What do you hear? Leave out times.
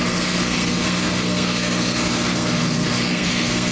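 Small water pump running steadily: a constant low hum over an even, watery hiss.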